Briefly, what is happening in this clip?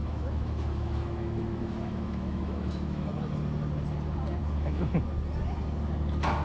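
Diesel engines of a docked passenger ferry running at idle, a deep, steady drone.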